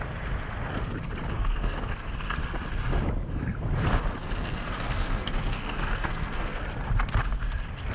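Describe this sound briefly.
Wind buffeting the microphone of a camera on an electric mountain bike riding fast down a dirt trail, a continuous deep rumble over the rattle and crunch of knobby tyres on loose dirt and leaf litter.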